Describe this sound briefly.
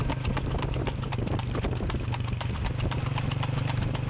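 Hooves of a harnessed cart horse clip-clopping on a paved road at a steady trot, over a steady low hum.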